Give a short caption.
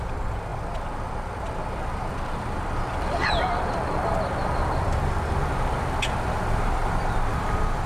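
A car driving slowly along a street, heard from inside the cabin: a steady low rumble of engine and road noise.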